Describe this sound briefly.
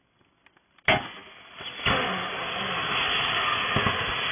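Hammer blows on a tool driven into a lithium-polymer battery pack inside a fireproof LiPo bag.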